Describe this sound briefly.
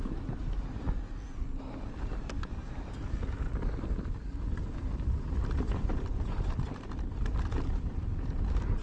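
Electric mountain bike descending a rough, rocky trail: tyres running over stones and the bike clattering, with many short knocks and rattles over a steady low rumble.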